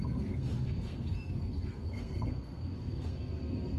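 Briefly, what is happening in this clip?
Tram running along street track, heard from inside the car: a steady low rumble of wheels on the rails.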